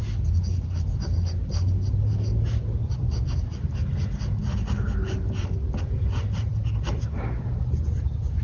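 Pencil scratching on paper in many quick, short strokes, faint.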